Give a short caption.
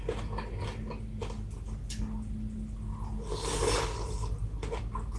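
Close-miked chewing and slurping of khanom jeen rice noodles in spicy papaya salad, with wet crunching of fresh vegetables and raw shrimp, made up of many small clicks and crackles.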